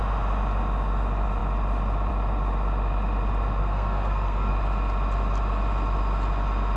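Engine of a tow-behind high-pressure sewer jetter running steadily at one speed, driving the water pump during hydro jetting.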